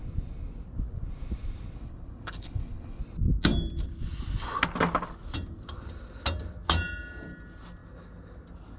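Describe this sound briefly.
Metal clinks and clanks from a steel bolt and hand tools being worked at a pickup's rear shock absorber mount while the new shock is fitted. A few sharp clinks ring briefly.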